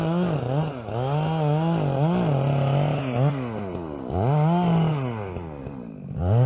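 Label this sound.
chainsaw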